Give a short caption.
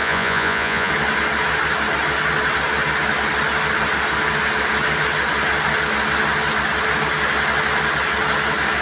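Borewell air-compressor engine running steadily with an even low throb, over a steady rushing hiss of compressed air flushing the borewell.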